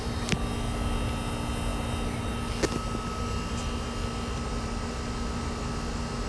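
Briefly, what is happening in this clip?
Amana central air conditioner's outdoor condensing unit running with a steady hum of compressor and condenser fan.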